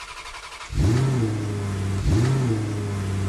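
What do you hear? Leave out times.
Car engine revving: about five short throttle blips, each pitch rising and falling, over a steady low running drone.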